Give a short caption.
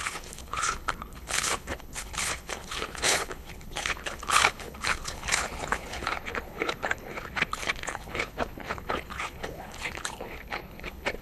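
Close-miked biting and crunchy chewing of a breaded, sauce-glazed Spicy Chicken McNugget.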